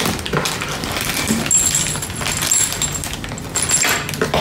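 Small metal parts and tools clinking and rattling in plastic bags as they are lifted out of a cardboard accessories box, with sharp clicks, the two loudest about one and a half and two and a half seconds in, and a faint high metallic ring between them.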